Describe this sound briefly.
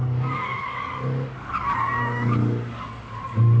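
First-generation Mini Cooper on an autocross run: the engine revs up and falls off between corners while the tyres squeal in repeated bursts through the turns.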